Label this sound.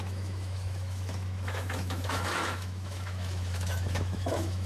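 track-laying machine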